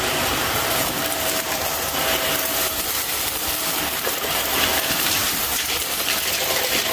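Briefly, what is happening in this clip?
Small bagless upright vacuum cleaner running on shag carpet with a steady motor whine, sucking up confetti and small crunchy debris that crackles and rattles through the nozzle and into the dust cup.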